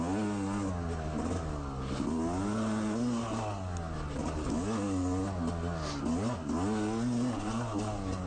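Yamaha dirt bike engine revving up and down as it is ridden along a trail, its pitch rising and falling about once a second with throttle changes.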